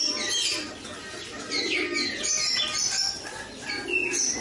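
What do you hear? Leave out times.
Caged pigeons cooing over and over in low, rounded calls, mixed with many short high chirps from other birds and occasional fluttering of wings.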